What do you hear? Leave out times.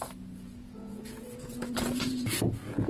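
Paper rustling as the pages of a notebook are leafed through and handled, in short hissy bursts.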